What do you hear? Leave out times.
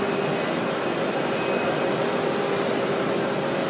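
Electric lift motor of a remote-controlled bed frame running with a steady hum.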